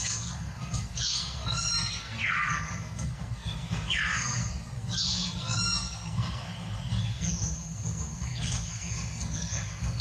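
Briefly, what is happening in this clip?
Baby macaque squealing.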